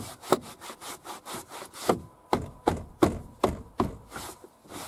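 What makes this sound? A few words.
sliding door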